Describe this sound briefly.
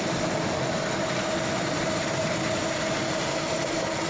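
A one-foot gauge 0-4-2 tank steam locomotive in steam, with a steady running noise and a hum.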